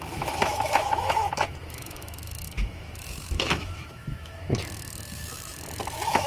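Multiplier fishing reel being wound in two short spells, a fast clicking ratchet-and-gear whirr, as the rod is pumped against a heavy fish. A few single knocks fall between the spells, over a steady low rumble.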